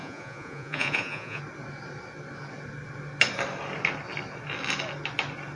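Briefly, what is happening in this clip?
A metal spoon clinking and scraping against a pot while skimming foam off boiling beef broth, in a few scattered clusters of sharp clicks over a low steady hum.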